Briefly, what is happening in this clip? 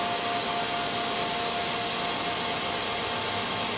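HNK HB-130 CNC boring mill running as its 5.1-inch boring spindle feeds out of the headstock: a steady hissing machine noise with faint steady tones.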